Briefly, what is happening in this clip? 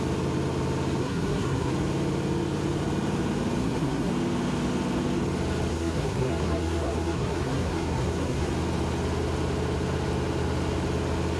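Divco milk truck's engine running while driving, heard from inside the cab with the door open. The engine note changes pitch a few times, with road and wind noise underneath.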